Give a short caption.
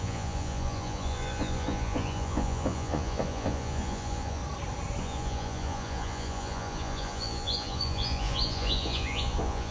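Outdoor ambience: a steady low rumble under a steady insect drone.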